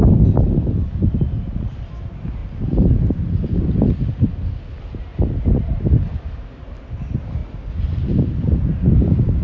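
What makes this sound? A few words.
wind noise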